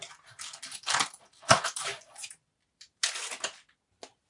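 Paperboard box flaps and foil trading-card pack wrappers rustling and crinkling in short, irregular bursts as packs are pulled from a blaster box, with a sharp tap about one and a half seconds in.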